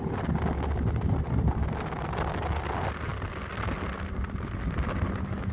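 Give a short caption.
Motorboat running across open water: a steady engine drone under a loud rush of wind on the microphone and water noise.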